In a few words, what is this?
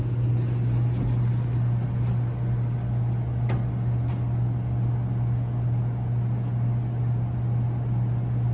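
water pump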